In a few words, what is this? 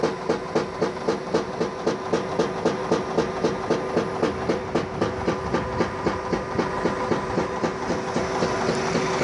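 briquetting press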